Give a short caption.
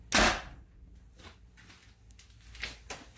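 Hoyt Helix Ultra compound bow shot at 69.5 pounds.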